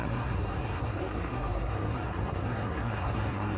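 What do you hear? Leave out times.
Road traffic going by.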